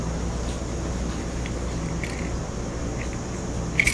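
Handling noise from a small die-cast toy car turned over in the fingers: faint ticks and clicks, then a short rattle about four seconds in, over a low steady hum.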